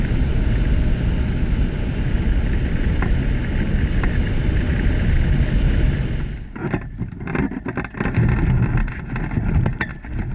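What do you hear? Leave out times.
Wind noise on the microphone of a hang glider in flight.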